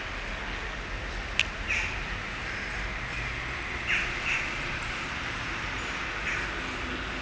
Paviljoensgracht Den Haag, Netherlands - Evening traffic
Cars, bikes, voices, birds moving along the "gracht" Binaural Soundman mics.
Zuid-Holland, Nederland